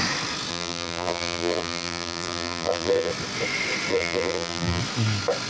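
Scattered light clicks and knocks from hands handling a vintage Philips transistor radio's case and controls, over a steady faint hiss.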